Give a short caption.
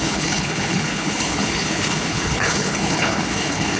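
Onion-tomato masala sizzling in a nonstick pot while a wooden spatula stirs it.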